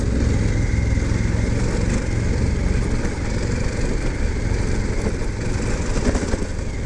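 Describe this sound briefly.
Harley-Davidson Pan America's 1250 Revolution Max V-twin running steadily while riding a gravel road, its pitch rising and falling gently, with wind noise on the helmet-mounted microphone.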